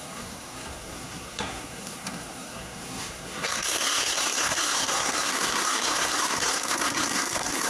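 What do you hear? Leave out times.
A few clicks and knocks as a socket is fitted onto a seat-mounting fastener.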